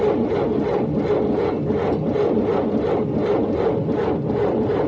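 Car engine being cranked by its starter motor without catching, the cranking going in an even beat of about four compression pulses a second over the starter's whir: the sluggish cranking of a weak, failing battery.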